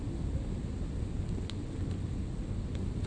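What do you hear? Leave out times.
Small campfire of sticks burning, giving a handful of sharp, irregular pops and crackles. Under it runs a steady low rumble of wind on the microphone.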